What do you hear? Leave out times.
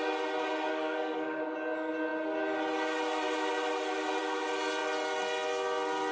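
Diesel locomotive's multi-chime air horn blowing one long sustained chord as the train passes.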